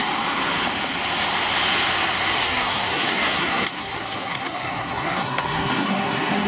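Jet airliner engines running, a steady rush of noise with a brief dip about four seconds in.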